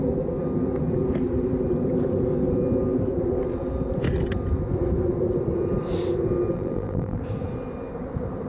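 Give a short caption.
A steady low rumble with a wavering engine-like drone, typical of a motorboat running on open water, mixed with wind on the microphone and a few light clicks.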